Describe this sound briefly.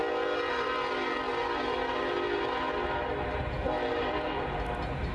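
Union Pacific SD70ACe locomotive's air horn sounding in long chord blasts.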